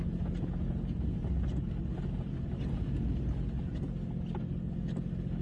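Blizzard wind blowing hard on the microphone: a loud, steady rumbling rush with a steady low hum underneath.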